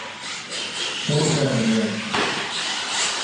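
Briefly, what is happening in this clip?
Electric R/C monster truck motor and gears whining, surging and easing again and again as the throttle is worked.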